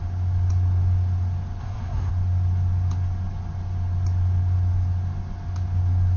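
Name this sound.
hum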